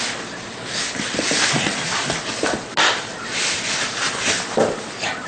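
A puppy scuffling on a tile floor as it plays with a foam pool noodle, with claws clicking and scraping. A sharp knock about three seconds in and a shorter sharp sound nearly two seconds later.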